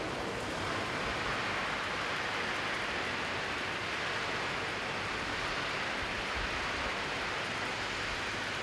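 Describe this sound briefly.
Steady crackling, sizzling hiss of an electric welding arc as a wall-climbing robot's torch runs a weld along a steel plate seam.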